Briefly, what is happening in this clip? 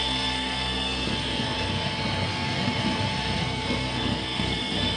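Milwaukee cordless random-orbital polisher running steadily, its foam pad working polish over painted metal, with a steady motor whine and a low hum from the oscillating pad.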